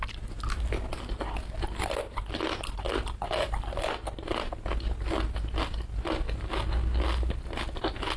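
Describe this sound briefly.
Close-miked crunching and chewing of raw young jengkol (dogfruit) slices with sambal: a rapid, irregular run of crisp crunches.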